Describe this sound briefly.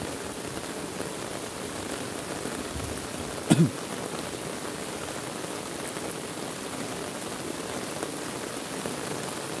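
Heavy rain pouring steadily onto a lake surface and the muddy ground and grass beside it.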